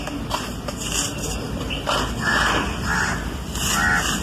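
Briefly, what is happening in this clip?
Hand crushing and rubbing crumbly charcoal chunks and powder: dry crunching, crumbling and gritty rustling.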